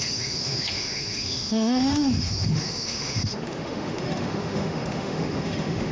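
Insects, crickets or cicadas, chirring in one steady high-pitched drone that cuts off abruptly about three seconds in. A person makes a brief voice sound, rising then falling in pitch, about one and a half seconds in. After that there is only an even outdoor hiss.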